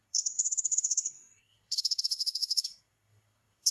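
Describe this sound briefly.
Male Van Hasselt's sunbird (kolibri ninja) singing: a lively string of high, thin chirps and short buzzy trills.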